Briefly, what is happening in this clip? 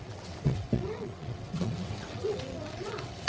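Scattered, quiet children's voices and shuffling movement.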